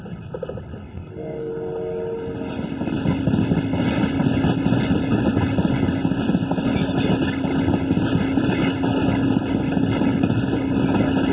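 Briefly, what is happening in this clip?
Passenger train in motion.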